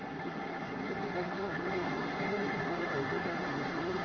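Monarch metal lathe running with its chuck spinning: a steady mechanical hum with several held tones.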